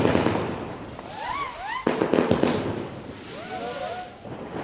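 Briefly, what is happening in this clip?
Fireworks being launched.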